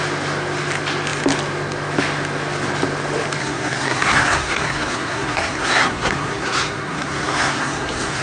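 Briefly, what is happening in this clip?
Paper pages and a songbook rustling as they are leafed through, with a few light knocks, over a steady electrical hum.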